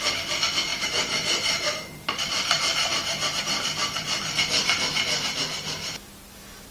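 A hand tool rubbing along a steel lathe way bar: steady metal-on-metal rasping in two long spells with a brief pause about one and a half seconds in, stopping about a second before the end. It is the hand-fitting of the ways, working down high spots to make the steel surfaces match flat by the Whitworth three-surface method.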